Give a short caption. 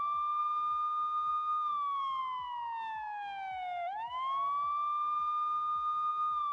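Police car siren wailing in a slow cycle.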